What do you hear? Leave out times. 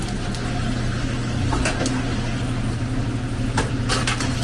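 Commercial kitchen noise: a steady hum from the deep fryer and exhaust hood.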